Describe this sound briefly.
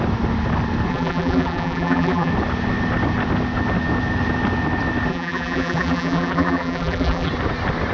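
Outboard motor running at speed, with water rushing in the wake and wind on the microphone.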